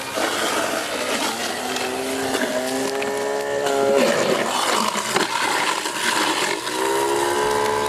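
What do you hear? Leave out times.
Garbage-disposal apple grinder running under load as it grinds apple and pear pieces into pulp; its motor whine sags and climbs back in pitch a few times.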